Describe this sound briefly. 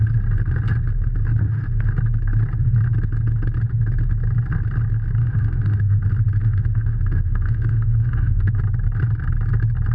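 Rally car engine running at speed, heard from inside the cabin, loud and steady.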